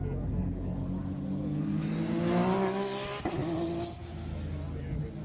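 Car engine accelerating hard past the listener: its pitch climbs for about four seconds and is loudest just before a sudden drop in pitch about three seconds in. It then runs on lower as the car pulls away.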